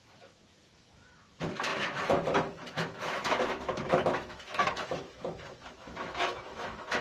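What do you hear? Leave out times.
Clicking, knocking and rattling from hands working inside a metal computer case, handling its power-supply cables and connectors.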